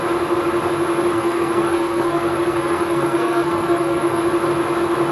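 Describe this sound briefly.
Weiler Matador SV lathe running steadily while a single-point tool cuts an M18x1.5 thread. It is a steady machine hum with one constant tone and a cutting hiss.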